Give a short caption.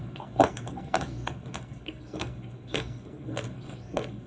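Raw, uncooked white rice grains being chewed.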